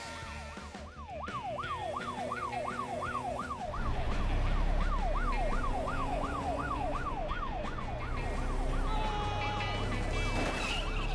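Police siren in a fast yelp, its pitch sweeping up and down about three times a second. From about three seconds in, a heavy low rumble runs beneath it, and a burst of noise comes near the end.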